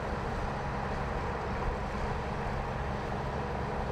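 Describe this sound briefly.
Shantui crawler bulldozer's diesel engine running steadily under load as the dozer pushes a blade full of soil.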